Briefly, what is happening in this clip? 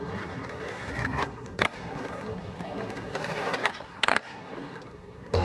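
Skateboard wheels rolling on concrete pavement, broken by sharp tail pops and board landings.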